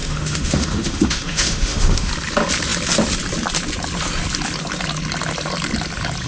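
Hot water poured from a kettle into a coffee filter on a thermos, trickling as the coffee drips through, with small scattered ticks.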